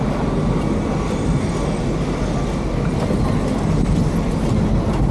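Steady wind rush and low rumble on the microphone of a camera riding along on a moving bicycle, with tyre noise from the asphalt.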